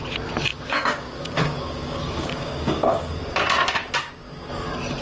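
Metal spoon clinking and tapping against a bowl several times, with a quick cluster of ringing taps about three and a half seconds in, as chili flakes are added to softened garlic butter.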